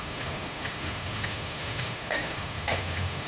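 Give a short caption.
Steady high-pitched insect chorus, crickets or similar.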